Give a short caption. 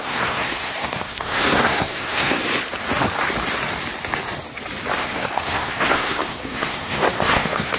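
Rustling of leaves and branches over dry leaf litter, with footsteps, as someone moves through woodland undergrowth.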